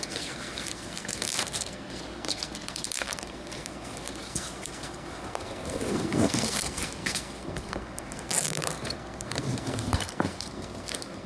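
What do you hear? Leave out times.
Paper and cardboard packaging being handled, with crinkling and tearing rustles and scattered light clicks and knocks.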